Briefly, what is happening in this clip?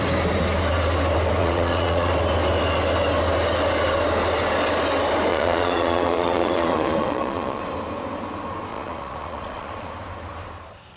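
Amtrak GE B32-8WH diesel locomotive approaching with its engine drone growing louder.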